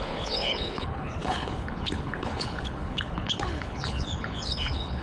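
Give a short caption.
A tennis rally on a hard court.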